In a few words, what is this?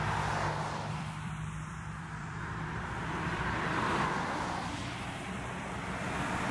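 fire engine convoy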